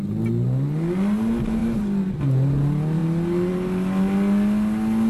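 A car engine accelerating hard, heard from inside the car: the revs climb, drop sharply at a gear change about two and a half seconds in, then climb steadily again.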